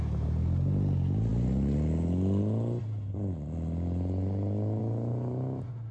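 A Nissan 240SX (S13) hatchback's engine accelerating away hard. Its revs climb for about three seconds, drop briefly at a gear change, then climb again through the next gear before the sound fades near the end.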